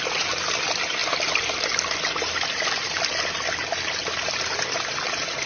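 Small stream trickling and splashing over rocks in a little cascade, a steady sound.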